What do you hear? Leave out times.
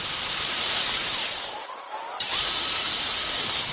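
Angle grinder with a flap disc running against the engine's front cover, a steady hissing grind.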